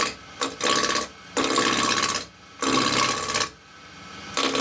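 Roughing gouge cutting a spinning spindle blank on a wood lathe, rounding it from square toward a cylinder. It comes as about five short cuts of up to a second each, with the lathe running more quietly in the brief pauses between.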